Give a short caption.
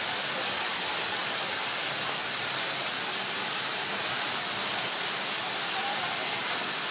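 Heavy rain pouring steadily onto a paved street, an even, unbroken downpour.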